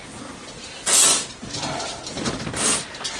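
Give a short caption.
Aerosol spray, likely deodorant, let off in three short hisses, the first the longest, with faint rustling of clothes between them.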